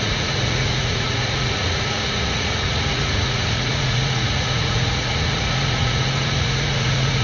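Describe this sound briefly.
Cirrus SR22's six-cylinder piston engine and propeller running steadily in flight, a constant drone with a steady low hum and an even hiss above it.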